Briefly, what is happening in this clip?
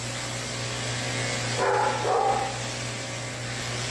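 Cordless pet clippers running with a steady hum as they shave matted cat fur.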